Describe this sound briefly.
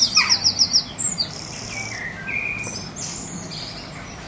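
Birdsong: several birds chirping.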